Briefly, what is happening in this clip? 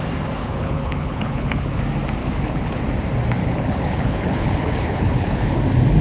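Traffic on a slushy street: a steady hiss of tyres on wet road.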